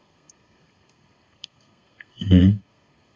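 A pause in a quiet small room with a few faint clicks, then a man's short vocal sound, under half a second long, about two and a half seconds in.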